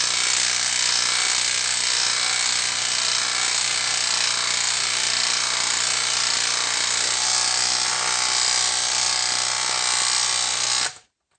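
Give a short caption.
Hilti brushless half-inch impact wrench hammering steadily as it drives a 6-inch TimberLOK screw into a log round.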